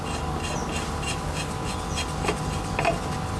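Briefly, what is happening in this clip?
Brass parts of a kerosene pressure stove being handled and fitted by gloved hands, giving scattered sharp metal clicks and taps.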